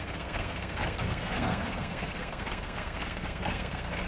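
Diesel dump truck engine running at idle, a steady low rumble with a fast, even pulse.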